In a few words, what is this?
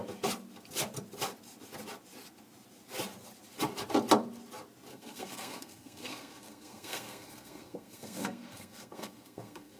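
mounting ring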